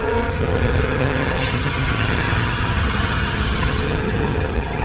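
Motorcycle engine running at freeway speed, its pitch climbing a little for the first two seconds and then slowly easing off, over heavy wind rumble on a helmet-mounted microphone.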